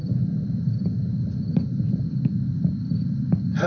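Horror-film soundtrack: a steady low drone under a thin, steady high tone, with a few faint clicks. Just before the end comes a short wavering sound that bends in pitch, like a cry.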